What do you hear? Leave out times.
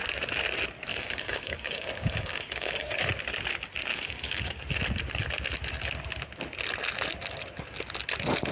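Thin plastic bag crinkling and rustling as it is handled.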